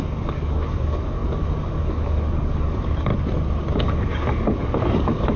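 Steady low engine hum with a deep, even drone, with a run of small clicks and knocks about three to five seconds in as a fish is lifted aboard in a landing net.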